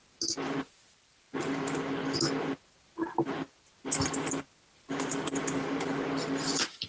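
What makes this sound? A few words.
computer mouse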